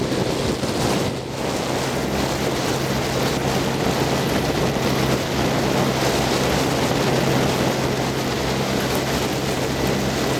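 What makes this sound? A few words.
outboard motor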